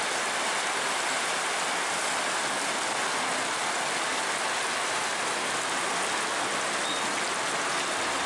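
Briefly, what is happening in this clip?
Heavy rain falling on a road and vegetation: a dense, steady hiss with no let-up.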